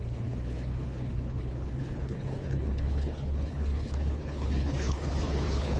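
Low, steady drone of a boat engine over the wash of small waves on the rocks; the drone drops lower about two and a half seconds in.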